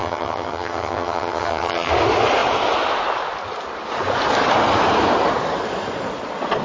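Sea waves washing onto a pebble beach, a steady rush that swells twice, about two and four and a half seconds in.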